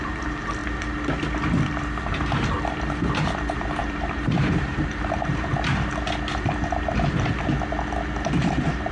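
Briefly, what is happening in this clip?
Keurig coffee maker brewing, a steady hum with water running, under frequent clinks and clatter of dishes and ice.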